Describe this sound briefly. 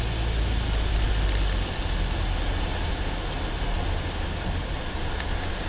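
Car driving on a wet road, heard from inside the cabin: steady low engine and road rumble with tyre hiss.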